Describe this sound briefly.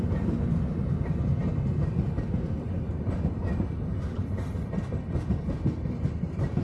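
Express train's passenger coaches running through a station at full speed without stopping.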